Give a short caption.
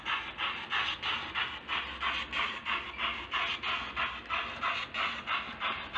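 Sound decoder of a Bachmann OO-scale LMS Jinty (Class 3F) model steam locomotive, playing a Digitrains steam sound file through the model's speaker: a steady steam hiss.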